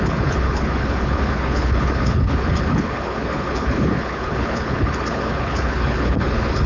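Komatsu PC210 hydraulic excavator's diesel engine running steadily with a low rumble, with a few faint knocks.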